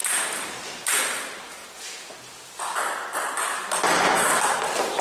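Table tennis ball clicking off the bats and the table in a rally, each hit echoing in a large hall. Two single clicks in the first second, then a quicker run of hits from about three seconds in, loudest near the end.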